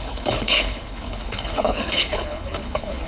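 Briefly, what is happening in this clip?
Chicken curry being stirred in a metal pot with a metal utensil, with a few sharp clinks of the utensil against the pot.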